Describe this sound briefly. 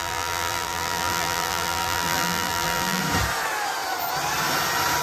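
Electric drill spinning a wire cup brush against a rusty steel axe head, stripping the rust. The motor's whine slides up and down as the trigger and load change.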